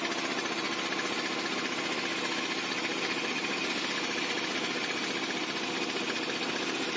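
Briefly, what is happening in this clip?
Small single-cylinder dompeng diesel engine running steadily, driving a homemade table circular saw.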